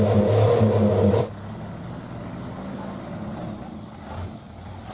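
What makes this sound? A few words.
truck engine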